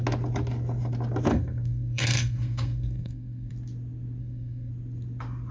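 Light clicks and clatter of plastic printer parts being handled, with a louder rattle about two seconds in, over a steady low hum. The clicks thin out for the second half, with a couple more near the end.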